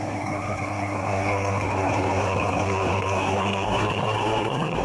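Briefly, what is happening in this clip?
Diesel locomotive engine running with a steady low hum, under a rumbling noise that grows and fades a few times.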